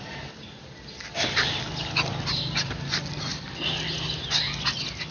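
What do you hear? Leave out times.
Small Chihuahuas moving about and making brief dog noises, with scattered short clicks over a steady low hum.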